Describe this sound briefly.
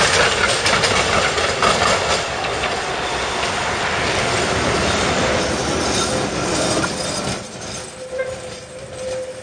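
Trams running on street track.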